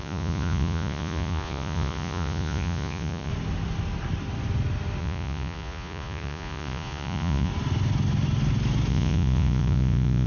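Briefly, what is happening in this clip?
Road traffic.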